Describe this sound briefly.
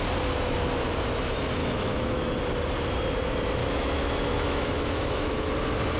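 Yamaha MT-07's 689 cc parallel-twin engine accelerating hard through the gears.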